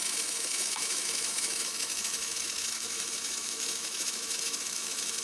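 Small DC motor turning a plastic spur-gear train (12-tooth gear through a 60-tooth idler to a 36-tooth gear), a steady high whirring hiss, with a single sharp click about a second in.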